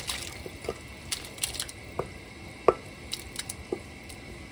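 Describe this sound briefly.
Broth dripping and splashing in a stainless-steel pot while ingredients go in, with a run of sharp clinks and taps on the metal.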